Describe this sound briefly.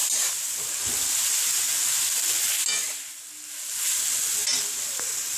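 Diced tomatoes and spices sizzling in hot oil in a metal kadai, stirred and scraped with a wooden spatula, with a few sharp knocks of the spatula against the pan.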